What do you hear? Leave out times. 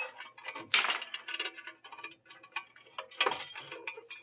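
Irregular clinks, clatter and scraping of metal and plastic parts being handled as a gas furnace's inducer motor assembly is pulled out and its wires and pressure-switch hose are disconnected, over a faint low hum.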